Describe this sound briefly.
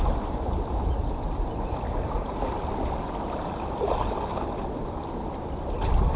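Seawater washing and sloshing among the rocks of a jetty, with a low rumble of wind on the microphone.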